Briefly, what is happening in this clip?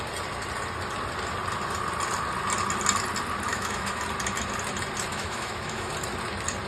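HO scale model freight cars rolling past on the track.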